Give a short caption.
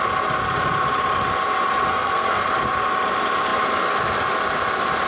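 Lodge and Shipley metal lathe running under power.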